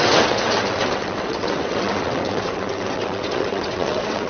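Ribbed metal roller shutter rolling down with a steady clattering rattle, loudest as it starts.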